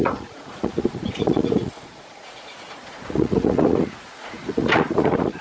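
Wind buffeting the microphone in several loud gusts, with quieter stretches between.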